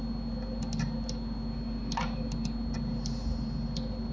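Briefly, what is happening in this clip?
Scattered clicks of a computer mouse, about a dozen, irregularly spaced.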